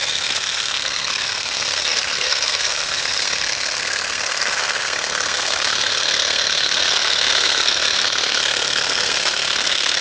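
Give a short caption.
Parkside PGSA 4 A2 cordless grass and shrub shears running steadily while trimming thuja foliage, the reciprocating blades making a continuous chattering buzz.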